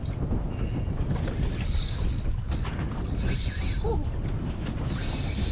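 Fishing reel whirring in three short spurts, the last one the longest, over a steady rumble of wind on the microphone.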